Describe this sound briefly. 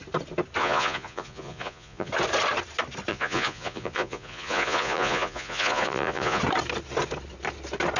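Irregular knocks and clatter of bamboo poles being handled, with birds calling in the background.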